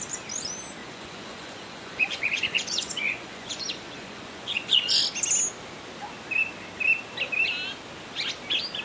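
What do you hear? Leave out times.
Several small birds chirping, short quick calls and trills overlapping one another without a break.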